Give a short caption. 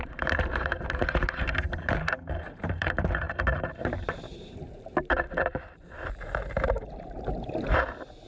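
Underwater scuba sound.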